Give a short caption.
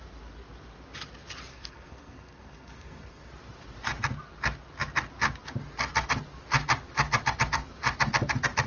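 Felting needle stabbing again and again through wool roving into a foam felting pad, a fast run of short scratchy pokes, as wool hair is felted onto a doll's head.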